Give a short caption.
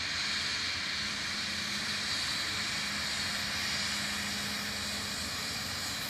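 Boeing 737 MAX's CFM LEAP-1B turbofan engines running at low thrust as the airliner taxis, a steady jet whine and rush that grows gradually louder as it approaches.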